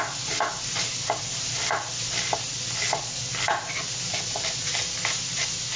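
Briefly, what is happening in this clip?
Chef's knife slicing an onion on an end-grain wooden cutting board.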